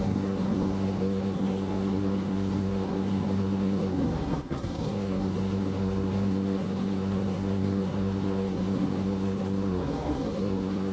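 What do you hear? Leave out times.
Makita PLM4621N2 petrol lawnmower's four-stroke engine running steadily at a constant speed.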